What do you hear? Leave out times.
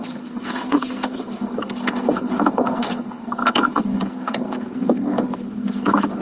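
Soft rustling and small clicks of silk pongee kimono cloth and a paper pattern being handled and laid out.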